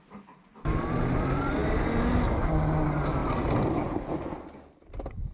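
Homemade electric dirt bike (Honda CR electric conversion) riding off: a sudden start about half a second in, then a motor whine rising in pitch over a loud rushing noise, dying away near the end as the bike slows.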